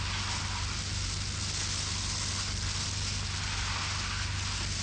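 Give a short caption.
Steady hiss with a low electrical hum underneath; no distinct sound events.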